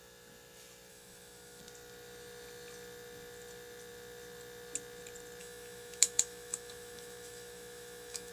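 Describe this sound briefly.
A two-month-old Puspin x Persian kitten eating from a steel plate: scattered sharp clicks at irregular intervals from its teeth and the food against the metal, over a steady background hum.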